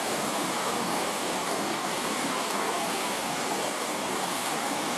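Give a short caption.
Steady rushing noise of heavy rain.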